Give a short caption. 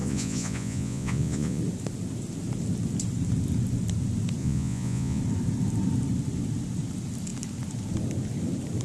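Thunderstorm: thunder rumbling on and off in long swells, over steady rain with scattered sharp ticks of drops.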